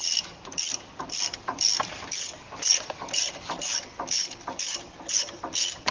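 Socket ratchet wrench clicking in short, even strokes, about two a second, while the brake caliper bolts are wound in.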